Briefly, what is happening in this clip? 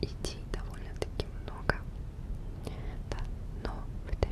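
A woman whispering close to the microphone, a soft breathy whisper broken by many small clicks.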